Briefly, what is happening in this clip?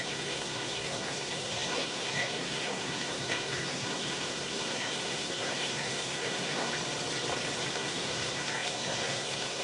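Cornstarch-coated chicken wings deep-frying in hot oil.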